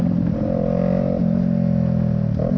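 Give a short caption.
Kawasaki Z650's parallel-twin engine through a Hindle aftermarket exhaust as the bike slows.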